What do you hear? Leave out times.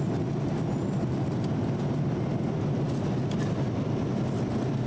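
Boeing 787-8 passenger cabin at cruise: the steady low rumble of airflow and jet engines, unchanging throughout.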